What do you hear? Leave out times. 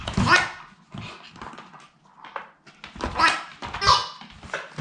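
Wire fox terrier puppy pushing a Wobble Wag Giggle ball around a wooden floor: repeated knocks and scuffs of the ball and paws, with short bursts of the rolling toy's giggle and the dog's own yips.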